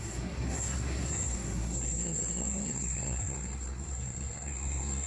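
Steady low rumble of a motor vehicle's engine close by, with a thin high whine above it; the rumble drops away near the end.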